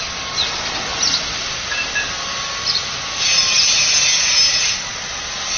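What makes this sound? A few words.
scraping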